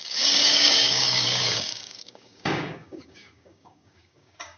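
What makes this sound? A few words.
power tool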